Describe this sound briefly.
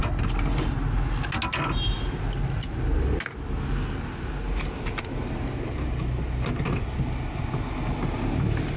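Metal parts under a car's dashboard being handled while the accelerator pedal sensor's cover comes off.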